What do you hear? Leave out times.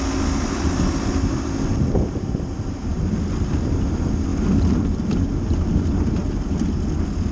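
Dacia Duster driving: steady engine and tyre noise with a constant low hum.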